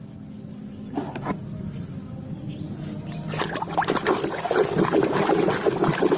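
A hand sloshing and splashing through a basin of muddy water, starting about three and a half seconds in and continuing busily. Before that, a couple of light knocks as a plastic toy is picked out of a pile of toys.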